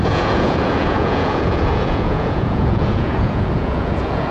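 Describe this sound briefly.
Boeing 787-9's twin turbofan engines at takeoff thrust as the airliner climbs out.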